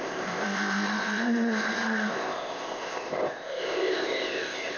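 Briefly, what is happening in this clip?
Countertop blender running, pureeing avocado with tomatillos, onion and jalapeño into a smooth sauce.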